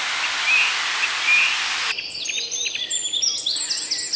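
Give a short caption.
Small birds chirping and singing in short, rapidly repeated phrases.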